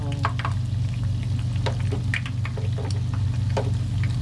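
Battered bola-bola balls deep-frying in a pot of hot oil, with many quick irregular crackles and pops of spitting oil over a steady low hum.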